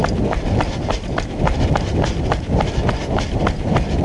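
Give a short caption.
Running footsteps on asphalt, picked up by a body-worn camera.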